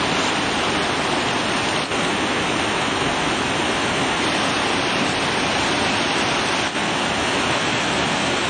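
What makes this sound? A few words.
river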